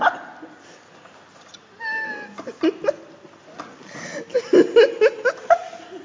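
Giggling and laughter in short bursts, with one short, high, meow-like whine about one and a half seconds in.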